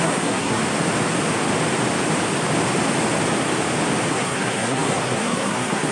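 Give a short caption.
Flowing river water, a steady, even rushing that does not change.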